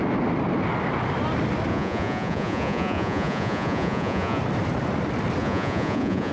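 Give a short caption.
Wind buffeting the microphone of a moving motorcycle, over engine and road noise.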